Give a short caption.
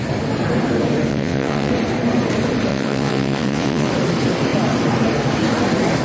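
Steady exhibition-hall din: H0 model trains running on the layout track with a continuous low rumble, under faint background chatter.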